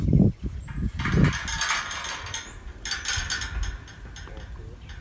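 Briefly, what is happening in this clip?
Dorper sheep bleating now and then.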